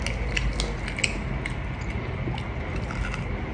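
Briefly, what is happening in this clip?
Close-up eating sounds: a fried chicken wing being torn apart by hand and bitten.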